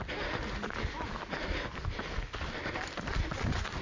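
A runner's footfalls on a worn tarmac lane, a steady string of short impacts at running pace.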